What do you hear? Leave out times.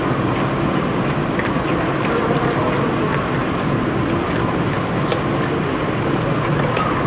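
Cats eating rice and fish from a plate: quiet chewing with a few sharp clicks scattered through.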